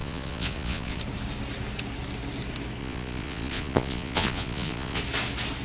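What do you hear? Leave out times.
Crinkling and light clicks of a crumpled paper ball being handled and thrown.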